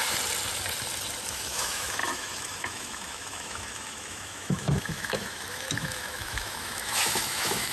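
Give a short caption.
Raw beef strips sizzling in hot oil in a clay pan over a wood fire.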